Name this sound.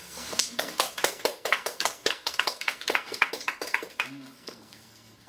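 applause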